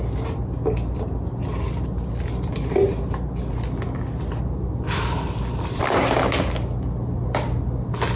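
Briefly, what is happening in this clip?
Smoothie ingredients going into a plastic blender cup.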